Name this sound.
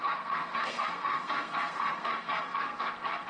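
rhythmic pulse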